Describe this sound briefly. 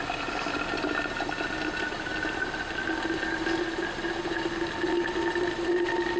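Water pouring in a thin stream from a camping kettle's spout into a thermos, the note of the filling flask rising slowly and steadily as it fills up.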